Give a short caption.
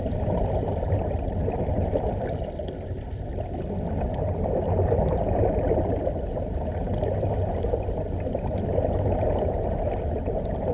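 Muffled underwater rushing and bubbling of air streaming out of a surface-supplied diving helmet, steady throughout, with one sharp knock late on.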